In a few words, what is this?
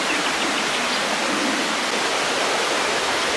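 river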